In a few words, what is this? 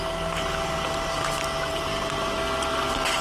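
cooling fan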